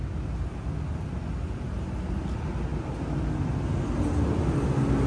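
Street traffic: a vehicle engine running as a steady low rumble, growing louder over the last couple of seconds as it comes closer.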